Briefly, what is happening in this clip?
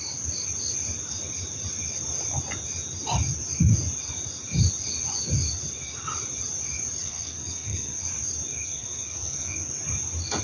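Crickets chirping steadily in a fast, even pulse.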